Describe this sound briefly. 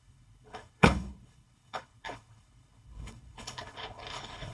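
Craft tools and cardstock being handled: scattered sharp clicks and knocks.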